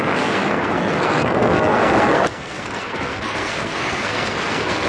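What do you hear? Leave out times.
Wind rushing and buffeting over the microphone of a helmet-mounted camera on a motorcycle at highway speed.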